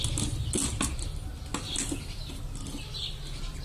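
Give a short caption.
Dry sticks of a wired twig sleeve rustling and clicking against a plastic jar as hands push and adjust it into place, with a few sharp taps.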